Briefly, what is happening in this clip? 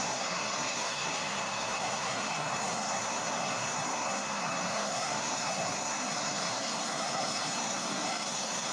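F/A-18 Hornet's twin General Electric F404 turbofans running at taxi power: a steady jet rush with a constant high whine.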